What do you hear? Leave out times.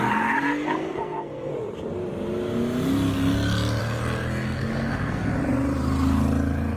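Car engines accelerating hard past the microphone.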